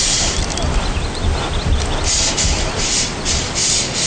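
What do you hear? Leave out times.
Canoe paddle strokes in calm water.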